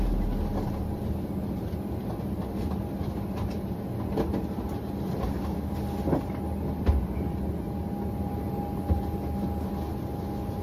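Steady running noise inside a moving vehicle: an even rumble with a constant hum, and a few short knocks and rattles.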